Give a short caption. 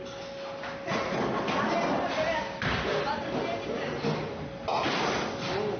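Bowling alley sounds: about four sharp knocks and crashes from bowling balls landing and rolling on the lanes and hitting pins.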